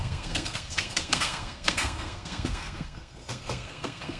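Irregular sharp clicks and snaps of airsoft gunfire, with BBs cracking against plywood walls. They come thickest about one and a half seconds in.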